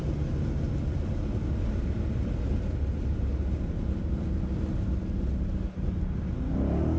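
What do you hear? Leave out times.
Chrysler 300 SRT8's 6.1-litre Hemi V8 running with its catalytic converters deleted, breathing through long-tube headers.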